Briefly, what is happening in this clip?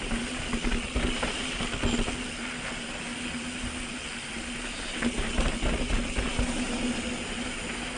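Mountain bike rolling down a rough, rocky trail.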